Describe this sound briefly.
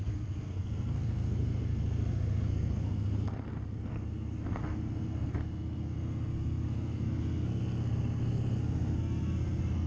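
Harley-Davidson Street Bob's V-twin engine running at a steady cruise on the road.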